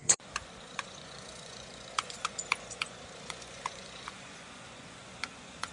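A sharp click near the start, then about a dozen light metallic clinks, irregularly spaced, over a steady low rumble.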